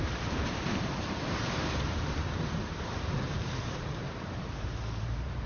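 Ocean surf washing against the rocks of a jetty, with a louder wash about a second in, and wind rumbling on the microphone.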